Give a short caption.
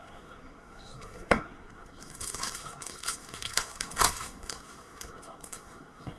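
A trading-card pack wrapper being torn open and crinkled by hand.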